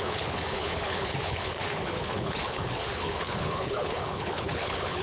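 Wind rumbling on the microphone, with a few faint clicks and faint distant sounds.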